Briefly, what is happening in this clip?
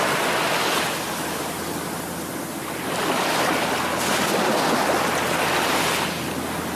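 Small waves washing on the shore.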